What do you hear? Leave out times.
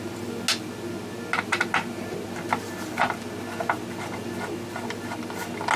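Irregular small clicks and taps of a screwdriver working the screws out of the back of a GTX 470 graphics card's circuit board, with screws being picked out by hand.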